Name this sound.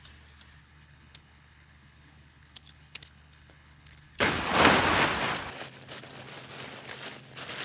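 tent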